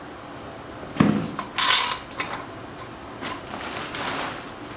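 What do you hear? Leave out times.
Metal hand tools being handled on a bare engine block.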